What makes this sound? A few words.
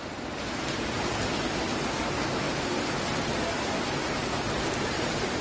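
rain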